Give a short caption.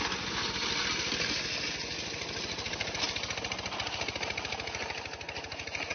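A small engine-driven construction machine running steadily and loudly, the site's machinery working again after a repair.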